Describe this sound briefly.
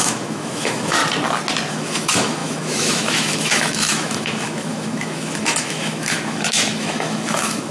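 Paper envelope being torn open and rustled by hand: a run of irregular crinkles and rips.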